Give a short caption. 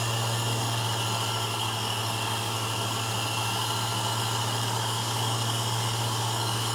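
Small bench lathe running at a steady speed, a constant motor hum with an even hiss over it, as a model-diesel piston spinning in its chuck is polished down to size with 800-grit wet abrasive paper.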